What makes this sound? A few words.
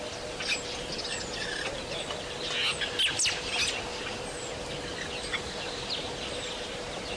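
bee-eater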